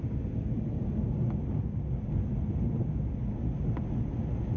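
Steady low rumble of a car on the move, heard from inside the cabin, with two faint ticks about two and a half seconds apart.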